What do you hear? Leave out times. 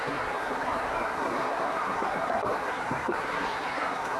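River water rushing and lapping steadily around a kayak drifting through choppy current, with scattered light knocks and clicks against the kayak.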